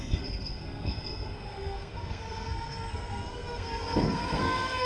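Passenger coaches of an arriving train rolling slowly along the platform while braking: thin, steady, high metallic squeals over a low rumble of wheels on rail, with a heavier knock about four seconds in.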